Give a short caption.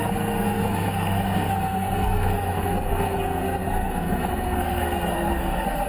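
Motorcycle engine heard from on board over steady wind noise.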